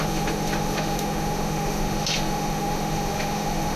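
Chicken yakhni soup boiling in a pan: scattered short bubbling pops over a steady hum, the loudest pop about two seconds in.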